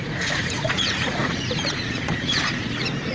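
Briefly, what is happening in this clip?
A chorus of many birds chirping and calling, with short overlapping calls throughout.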